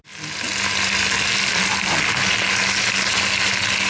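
Small pieces of chicken breast frying in hot oil in a pan, sizzling steadily as a spatula turns them. The sizzle rises in over the first second after a brief cut.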